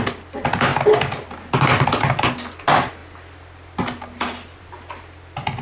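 Computer keyboard typing: irregular short clicks in small clusters, over a steady low hum.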